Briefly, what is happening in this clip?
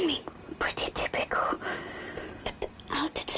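A person's whispered, breathy voice in short irregular bursts.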